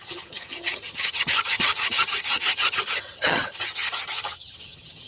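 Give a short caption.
A rough green leaf scrubbed hard back and forth over a small slatted wooden stand, sanding the wood.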